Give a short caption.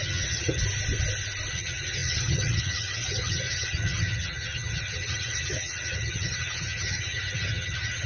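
Hot-air rework gun blowing a steady hiss of hot air onto the motherboard, with a faint steady high tone, desoldering the two shorted VRM MOSFETs.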